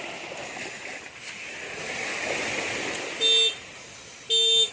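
Two short horn toots about a second apart in the second half, each a steady pitched beep, over a steady rushing noise.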